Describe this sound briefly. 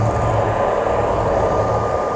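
Xiaomi Mi Vacuum Cleaner Light cordless stick vacuum running on its maximum setting: a steady high motor whine over a strong rush of sucked air.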